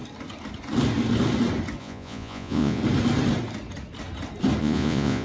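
School band playing, with low sustained notes coming in swells about every two seconds.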